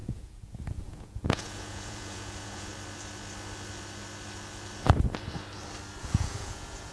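Steady hum of aquarium air pumps and equipment, with a soft hiss of air-stone bubbling from about a second in. A few dull thumps break through, the loudest a little over halfway.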